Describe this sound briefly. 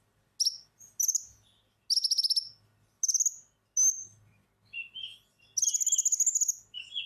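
A male Van Hasselt's sunbird (kolibri ninja) singing.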